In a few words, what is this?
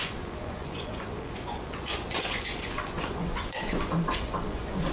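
ratchet wrench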